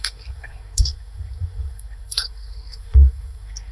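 Four quiet clicks and knocks of handling at a lectern, about a second apart, with the loudest, a low knock, about three seconds in.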